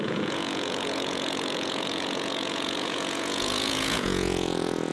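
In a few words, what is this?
mini bike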